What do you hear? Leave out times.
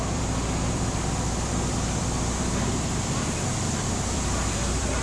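Wood-fired turbo stove running under the pan: its blower and fire make a steady, even rush with a deep hum beneath.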